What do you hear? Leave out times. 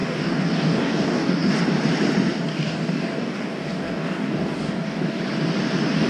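Surf breaking and washing up a sandy beach.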